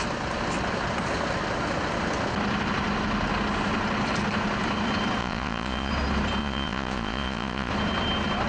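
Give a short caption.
Fire engine's diesel engine running steadily.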